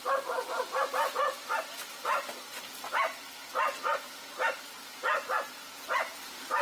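A dog barking over and over: short barks in quick runs, about twenty in all. At the start the sizzle of frying drops down as the lid goes on the wok.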